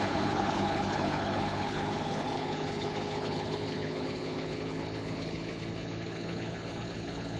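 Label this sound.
tractor engine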